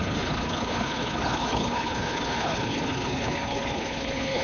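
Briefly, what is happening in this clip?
Fire engine siren winding down.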